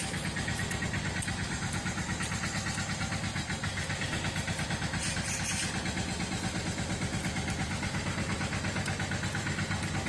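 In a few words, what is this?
construction machinery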